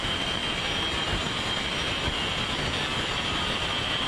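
Handheld electric cutter with a circular blade running at full speed and cutting through bamboo poles: a steady high whine over loud, noisy cutting.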